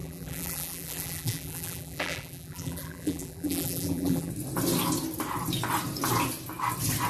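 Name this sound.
cat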